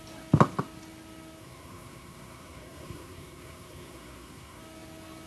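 Steady electrical hum from a PA sound system, with two quick thumps about half a second in as the live microphone is handled.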